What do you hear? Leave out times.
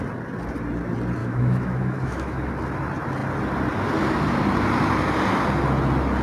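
A car passing by on the street.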